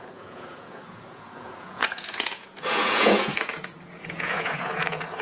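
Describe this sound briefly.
Marble rolling and rattling through a plastic toy marble run: it circles a funnel bowl and runs down spiral trays, clicking and clattering against the plastic.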